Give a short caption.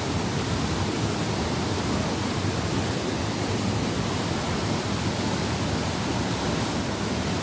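Waterfall pouring down over rocks close by: a steady, loud, even rush of falling water.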